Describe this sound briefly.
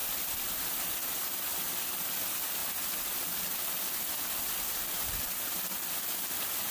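Small waterfall of thin streams spilling down a rock face: a steady, even rush of falling water.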